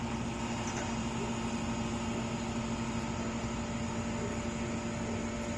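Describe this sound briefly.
A motor or engine running steadily at one even speed, a constant drone with several fixed tones.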